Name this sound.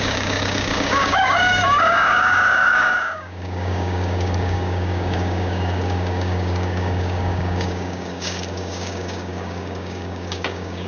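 rooster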